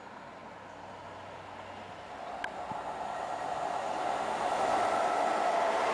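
Freightliner Class 86 electric locomotive 86501 hauling a container train passes at speed. The rushing noise of the locomotive and wheels on rail grows louder over about five seconds and then holds steady, with a single sharp click about two and a half seconds in.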